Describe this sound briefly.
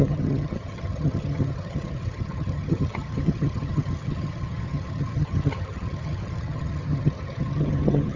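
Low, uneven rumble of wind buffeting the microphone while riding along a street.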